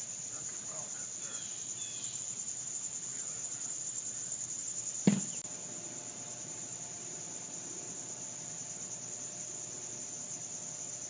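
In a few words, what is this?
insect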